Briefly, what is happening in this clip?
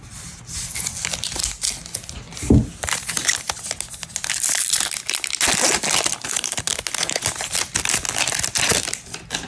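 Foil wrapper of a Magic.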